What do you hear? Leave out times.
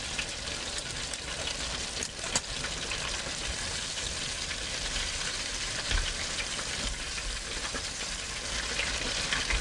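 Chicken drumsticks deep-frying in hot oil in a stainless steel pot: a steady, dense crackling sizzle.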